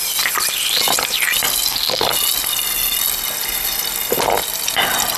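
Close-miked swallowing of sparkling water drunk straight from the bottle: a series of separate gulps with a faint fizzy hiss between them.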